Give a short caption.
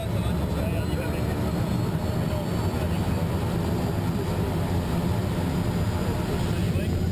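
Engine and propeller of a small single-engine plane running steadily.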